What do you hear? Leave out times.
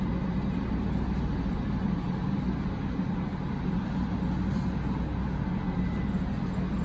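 Steady low background hum.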